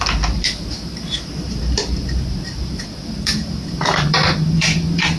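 A handful of faint, scattered clicks and taps of hard plastic as an SJCAM SJ8 action camera is opened out of its waterproof housing and lifted free, with a small cluster of clicks a little over halfway through.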